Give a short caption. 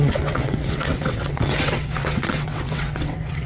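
Zippered nylon carrying case being handled and opened by hand: rustling of the fabric with irregular small clicks and knocks.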